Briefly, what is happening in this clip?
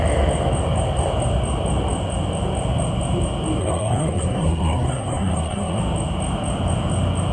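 Crickets chirping.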